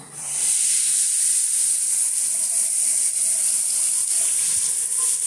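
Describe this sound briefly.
A bathtub's water being switched from the tub spout to the shower by lifting the spout's diverter pin.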